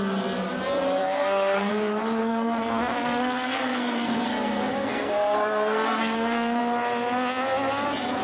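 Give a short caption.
Moto2 racing motorcycles with Triumph 765 cc three-cylinder engines lapping past at race pace, several heard at once. Their engine notes fall in steps as they downshift into the corner and rise again as they accelerate through the gears on the way out.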